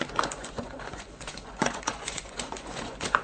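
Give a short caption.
Cardboard retail box of a wireless game controller being opened by hand.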